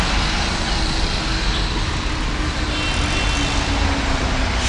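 Busy city street traffic, with buses and cars passing and a steady engine rumble. One vehicle's engine tone slowly drops in pitch as it goes by.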